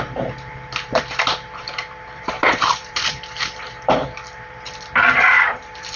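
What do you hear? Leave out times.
Hands handling a cardboard trading-card box, plastic-wrapped packs and cards on a tabletop: a run of light clicks, taps and knocks.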